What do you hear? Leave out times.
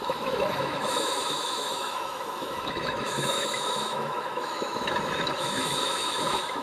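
Scuba regulator underwater.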